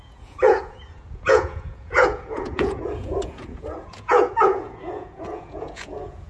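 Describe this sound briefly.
Dogs barking repeatedly, about a dozen short barks at uneven intervals, some in quick pairs.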